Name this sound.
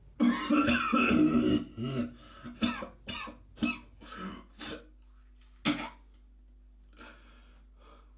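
cough, toilet flush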